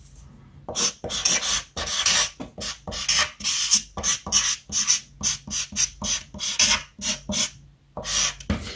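Felt-tip marker writing on a sheet of paper: a rapid series of short scratchy strokes as letters are drawn, a brief pause, then a few more strokes near the end.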